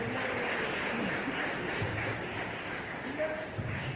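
Many voices talking over one another in a large, echoing hall, with a few dull thumps, two seconds in and near the end.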